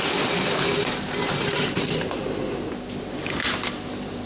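Potato crisps being tipped from a foil packet onto a ceramic plate: a soft rustle of the packet and the crisps sliding out during the first second or so, then a few light clicks as pieces drop and settle.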